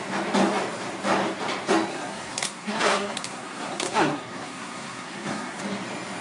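Kitchen scissors snipping through the shell of a raw lobster tail: a series of short crunchy cuts every half second to a second, thinning out in the last couple of seconds.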